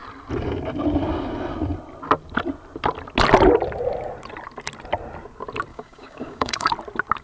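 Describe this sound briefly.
Muffled underwater sound picked up by a submerged action camera.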